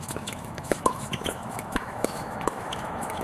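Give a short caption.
Pickleball rally: paddles striking the hard plastic ball in a quick, irregular series of sharp pocks, over steady background noise.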